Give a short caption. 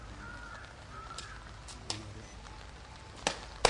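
Parade-ground drill.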